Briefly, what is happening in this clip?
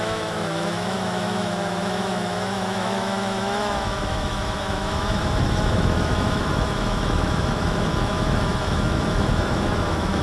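Quadcopter's electric motors and propellers whining, heard from its own onboard camera, the pitch wavering up and down as the motors adjust.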